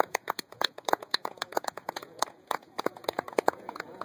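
A rapid, irregular series of sharp clicks and crackles, several a second.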